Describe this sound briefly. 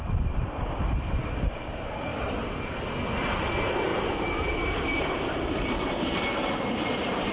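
Qantas Airbus A330 jet airliner climbing out at takeoff power and passing overhead: a loud, steady jet engine roar with a high whine that slowly drops in pitch as it goes over.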